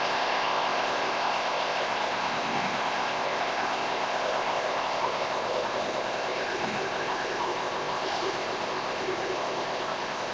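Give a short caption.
Hair dryer blowing with a steady, even rush of air.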